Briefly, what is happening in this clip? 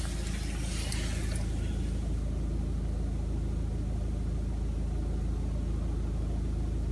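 Steady low rumble inside a car cabin buffeted by strong wind.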